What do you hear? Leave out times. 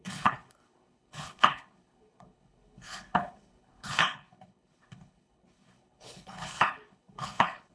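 Chef's knife cutting a red onion on a bamboo cutting board.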